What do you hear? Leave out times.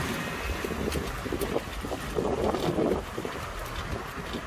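A car's engine and tyre noise heard from inside the moving car, with wind buffeting the microphone.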